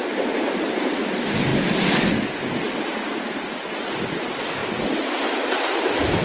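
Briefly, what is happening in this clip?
Ocean swell breaking and washing over a rock ledge.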